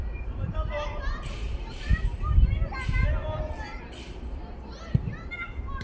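Children's voices shouting and calling across a youth football pitch, several overlapping, with a single sharp thump about four and a half seconds in.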